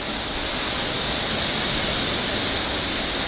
sound of the waves, The sound of rain, Traffic Sound
Changbin Township, 花東海岸公路13號, 8 September 2014, ~14:00